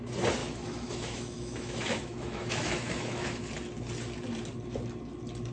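Soft, scattered rustles and small clicks of shrimp and crab shells being peeled and picked apart by hand while eating, over a faint steady hum.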